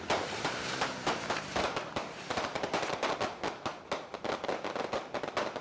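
Fireworks and firecrackers going off in a rapid, continuous string of loud bangs and crackles.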